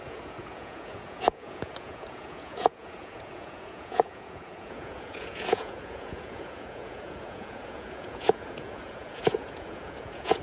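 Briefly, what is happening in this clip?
Cleaver blade knocking on a wooden cutting board while slicing leek into strips.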